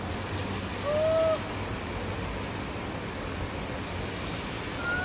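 Steady outdoor noise, with a short, slightly arching call about half a second in and a second, higher call near the end.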